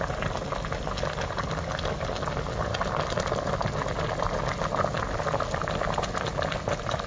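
A pot of doenjang soup with radish greens in beef-bone broth at a rolling boil: a steady, dense bubbling, full of small pops.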